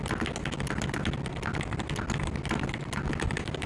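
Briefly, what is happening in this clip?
Fast, continuous typing on a Glorious GMMK Pro aluminium mechanical keyboard with Everglide Aqua King linear switches: a dense, even stream of key clacks with no breaks.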